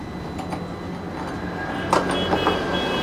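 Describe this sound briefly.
Metal hold-down clamps on a CNC router table clicking and clanking as they are loosened and taken off a carved wooden panel, over a steady hum with a faint high whine.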